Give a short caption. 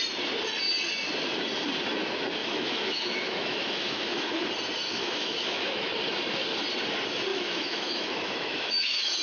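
Loaded freight cars rolling past on steel wheels, a steady rumble and clatter.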